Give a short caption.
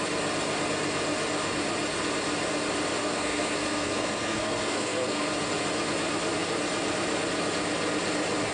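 Metal lathe running steadily with a hum, its spindle turning an aluminium workpiece while a center drill is fed in from the tailstock.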